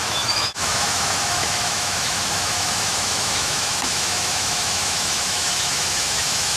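Steady, faint outdoor background hiss. It cuts out for an instant about half a second in, and there is a single sharp click about three and a half seconds in.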